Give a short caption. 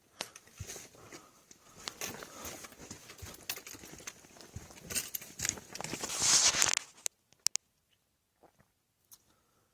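Footsteps crunching on a gritty sand-and-gravel dirt trail, mixed with rustling, in irregular bursts with many small sharp clicks.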